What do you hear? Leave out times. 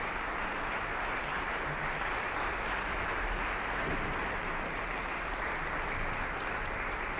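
Audience applauding.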